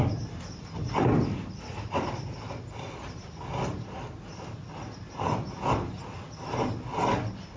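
A wagon wheel with a new airless tire being turned by hand on its axle, giving a series of rubbing, scraping strokes. There is a sharp knock at the very start and another about a second in, and the strokes come about twice a second near the end.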